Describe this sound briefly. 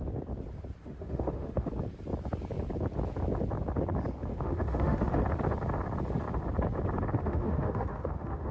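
Loud wind buffeting the microphone by choppy sea, a rumbling rush that rises and falls in gusts.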